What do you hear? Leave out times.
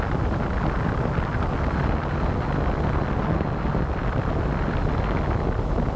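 A small aircraft in flight, heard from on board: a steady motor drone under an even rush of wind on the microphone, unchanging throughout.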